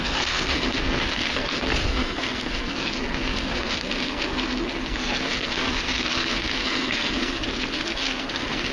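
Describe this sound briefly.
Mountain bike tyres rolling over a dirt trail covered in dry fallen leaves: a continuous crackling rustle with many small clicks and rattles.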